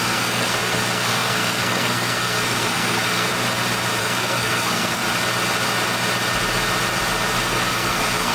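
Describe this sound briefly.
A 2007 Lincoln Town Car's V8 engine idling steadily, heard from underneath the car. It runs so the power steering system is pressurised while the newly replaced pressure switch is checked, and the switch does not leak.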